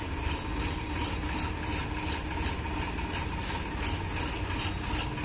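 Massey Ferguson 7250 tractor's three-cylinder diesel engine idling steadily, with a light rhythmic ticking about four times a second over a low rumble.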